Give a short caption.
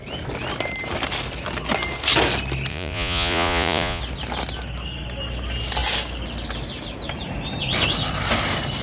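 Small cage birds chirping and trilling, with scattered rustles and rattles as a plastic scoop dips into sacks of dry kibble pellets.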